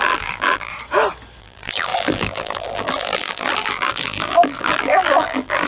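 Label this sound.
dog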